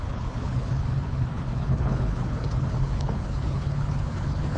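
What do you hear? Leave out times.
Road traffic: a vehicle engine running with a steady low hum under the general rumble of the street.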